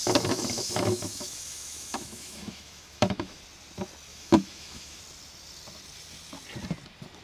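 Timber rattlesnake rattling, a steady high buzz that fades out about two and a half seconds in. Then a few sharp knocks as a plastic lid is put on and pressed down onto the bucket holding the snake.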